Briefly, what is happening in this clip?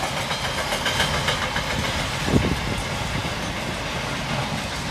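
Diesel freight locomotive passing at speed.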